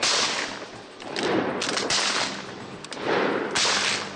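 Shotgun blasts during duck hunting: several shots a second or two apart, each a sharp crack that rings out and fades slowly, with quieter shots between the loudest ones.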